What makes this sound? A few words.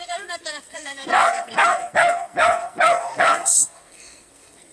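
dog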